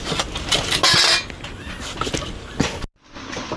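Steel cookware clinking and clattering: a few light metal clicks and one louder clatter about half a second in. The sound drops out for a moment about two and a half seconds in, then a quieter background follows.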